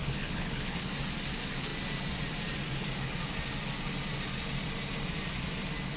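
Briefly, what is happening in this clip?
VEX robot arm's electric motors and gear trains whirring steadily as several joints drive together to a new position.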